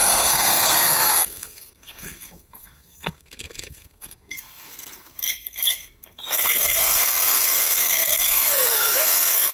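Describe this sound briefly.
Electric drill boring into a steel hex nut.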